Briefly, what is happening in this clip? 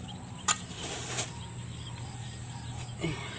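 Tin can and fertilizer being handled at a plastic bucket and plastic bag.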